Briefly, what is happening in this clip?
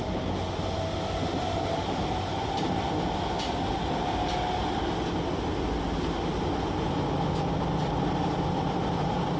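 Sotetsu 10000 series train with a renewed Mitsubishi IGBT VVVF inverter accelerating, heard inside the passenger car: the inverter and traction-motor whine rises steadily in pitch as wheel and running noise grows louder.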